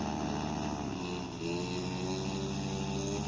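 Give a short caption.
Paramotor trike engine and propeller building up from low revs, the pitch rising and falling with the throttle as the wing comes up.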